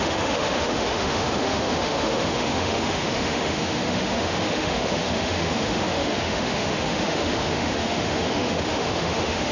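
Mountain-valley stream flowing, a steady rush of water.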